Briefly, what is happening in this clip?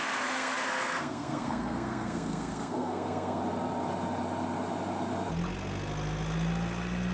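Heavy diesel lorry engines labouring up a steep winding climb under load, heard in several short clips that change abruptly.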